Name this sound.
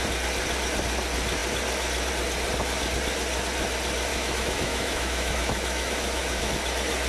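car engine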